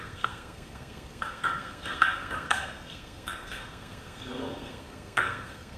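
Table tennis ball clicking off paddles and the table during a rally: a quick run of sharp clicks in the first three seconds, then a few more after a pause.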